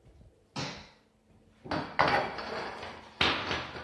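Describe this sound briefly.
Small stainless-steel saucepans and lids being knocked and set down by a child's hands: a handful of metallic clanks that trail off.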